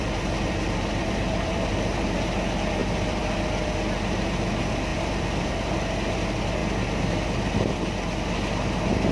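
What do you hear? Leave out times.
River ferry's engine running steadily under way, an even drone that holds without change.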